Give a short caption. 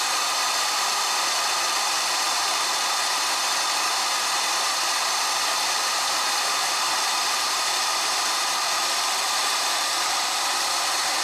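Steam blasting out of a live steam locomotive's boiler valves in jets.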